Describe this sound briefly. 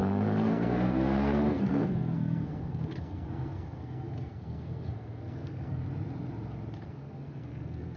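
A small motorcycle passing close by on a cobbled street.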